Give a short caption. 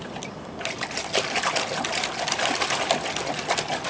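Water running from a garden hose into a shallow plastic tub, with a Welsh Terrier splashing and sloshing in the water.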